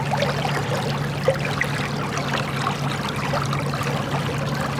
river drava, dvorjane - river flux, waves with foamy tops
Spodnji Duplek, Slovenia